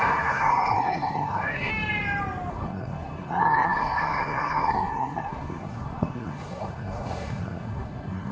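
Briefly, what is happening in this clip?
Two cats squaring off, yowling at each other: long, wavering threat yowls that rise and fall in pitch, about five of them.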